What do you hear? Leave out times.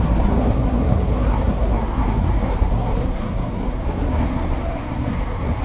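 Steady road noise inside a moving car's cabin: engine and tyre rumble at motorway speed, swelling louder a couple of times.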